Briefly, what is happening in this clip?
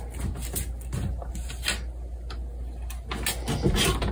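A few light clicks and knocks over a low steady hum.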